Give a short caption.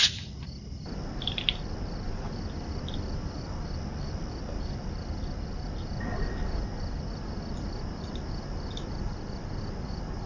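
Small metal clicks and taps of tools and parts on a watch case during reassembly.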